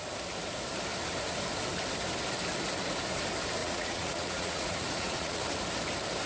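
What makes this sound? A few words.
stream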